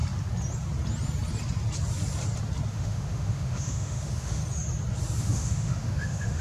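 Outdoor ambience: a steady low rumble with faint, high-pitched chirps and swooping squeaks every second or two.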